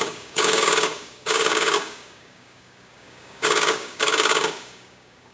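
Impact wrench hammering on the crankshaft pulley bolt in five rattling bursts, a short one and then four of about half a second each. The pulley is being bolted back on after a crankshaft oil seal replacement.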